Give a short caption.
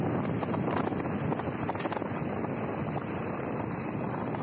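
Wind buffeting the microphone of a moving motorcycle: a steady loud rush.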